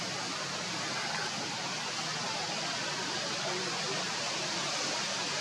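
Steady, even outdoor background hiss, strongest in the high register, with no distinct calls or knocks.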